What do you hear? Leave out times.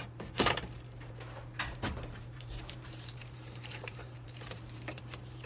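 Small scratching, rubbing and clicking sounds of a tool stripping the outer sheath of Romex cable and the wires being handled.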